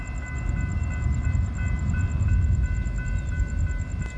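Low, uneven rumble of a freight train approaching in the distance, mixed with wind on the microphone. Over it run steady high ringing tones with regular short breaks, and a fast, high-pitched pulsing.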